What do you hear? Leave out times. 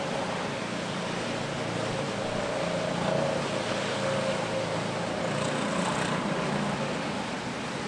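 Steady hiss of rain in a city street, with the hum of traffic engines running underneath.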